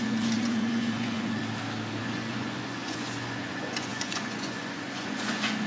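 A steady low hum with a few light clicks and taps scattered through it.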